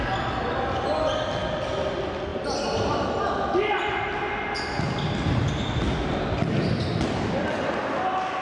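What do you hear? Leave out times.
Futsal match play in an echoing sports hall: the ball is kicked and bounces on the wooden floor again and again, with players shouting.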